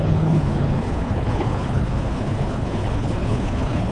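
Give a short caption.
Road traffic heard from a moving bicycle: a steady low rush of cars and tyres.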